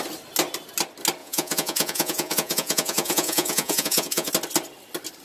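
Two metal spatulas chopping and scraping ice cream on a steel cold pan, clacking against the metal. The strikes come in a fast, dense run through the middle and are sparser near the start and end, with a faint metallic ring under them.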